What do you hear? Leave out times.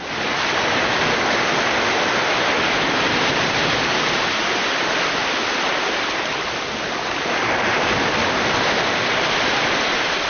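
Sea waves breaking and washing ashore.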